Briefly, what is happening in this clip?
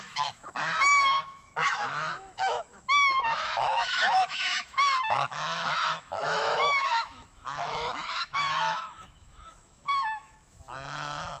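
Domestic geese honking: several birds calling over one another in bursts, with short lulls between.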